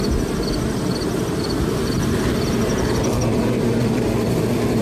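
Honeybees humming steadily as they crowd over the hive entrance. A faint high chirp repeats about twice a second above the hum.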